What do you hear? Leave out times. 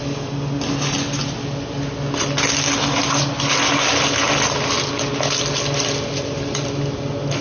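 Paper fast-food wrapper crinkling and rustling as it is handled.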